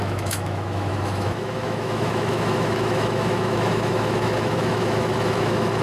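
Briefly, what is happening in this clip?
A fishing boat's engine and deck machinery running with a steady low hum, its tone shifting abruptly a few times.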